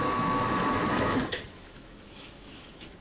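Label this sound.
stand mixer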